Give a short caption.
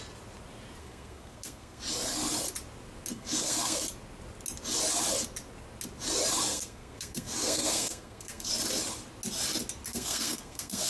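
A stiff brush scrubbing a burdock root in quick scratchy strokes.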